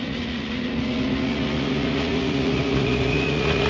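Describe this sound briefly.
Motorcycle engine running under a rider on the move.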